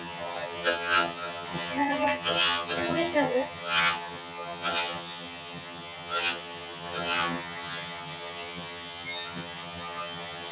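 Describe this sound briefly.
A spatula stirring and scraping chicken and chana dal in a metal karahi, with repeated scrapes against the pan over a steady frying sizzle.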